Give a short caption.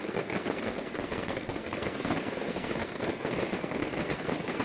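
Fireworks and firecrackers going off without pause: a dense, continuous crackle of rapid pops and bangs.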